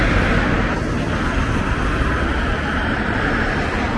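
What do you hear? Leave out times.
City street traffic.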